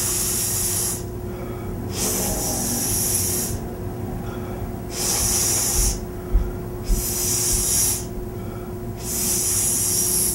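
A man breathing heavily through his nose, five long hissing breaths about two seconds apart.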